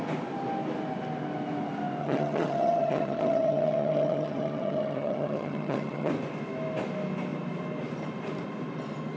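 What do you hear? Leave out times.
Cabin running sound of a JR Kyushu 303 series electric train's motor car.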